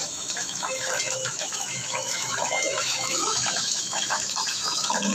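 Spinach and sweet-corn soup boiling in an aluminium pot, faint bubbling with small crackles, as a plastic ladle stirs through the leaves and water.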